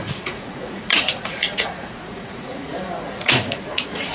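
Spring-loaded desoldering pump (solder sucker) clicking and snapping as it is cocked and fired to pull solder from a circuit board joint. The sharp clicks come in two quick clusters, about a second in and again about three and a half seconds in.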